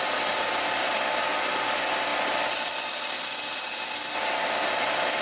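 Vertical abrasive belt sander running steadily, grinding a small brass part held against the belt. The sound cuts in abruptly at the start, with a sharper, higher hiss for about a second and a half in the middle.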